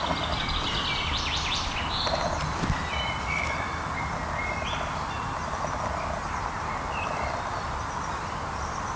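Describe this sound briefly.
Woodland ambience: songbirds singing in several short bursts of high, trilled phrases over a steady background hiss, with a few faint ticks.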